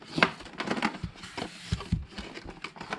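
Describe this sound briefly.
Clear plastic bag and plastic blister packaging rustling and crackling in the hands while a hot glue gun is unpacked, with irregular short knocks and clicks from handling.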